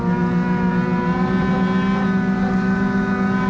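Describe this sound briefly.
Ski-Doo Freeride snowmobile's two-stroke engine running at high revs under throttle.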